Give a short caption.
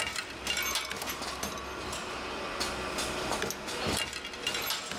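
Automatic induction quenching machine for engine valve tips cycling: repeated sharp metallic clacks and clinks as its pneumatic gripper arms move and steel valves are set down, over a faint low hum.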